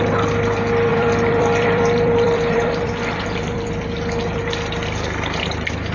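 Police helicopter flying overhead: a steady rotor beat with a held whine that fades out about four and a half seconds in, the whole sound growing a little quieter.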